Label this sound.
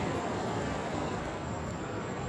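surf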